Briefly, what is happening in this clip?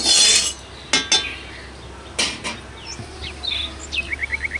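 Stirring and scraping in a frying pan.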